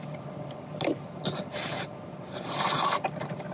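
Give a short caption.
Tteokbokki being eaten with chopsticks: faint, scattered clicks and short scrapes of chopsticks against plastic bowls, with soft chewing in between.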